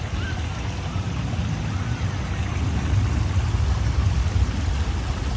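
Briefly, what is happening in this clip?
Water trickling and splashing over rocks into a small garden pond: a steady running-water sound with a strong low rumble. A few short high chirps come just after it starts.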